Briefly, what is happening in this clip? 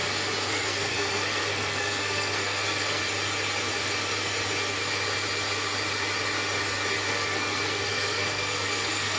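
Handheld hairdryer running steadily, blowing air with a low hum under the rush.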